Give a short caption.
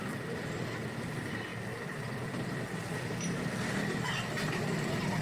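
Steady street background noise: a low hum like passing or idling engines, with voices talking in the background, a faint steady high tone and a few light clicks and taps.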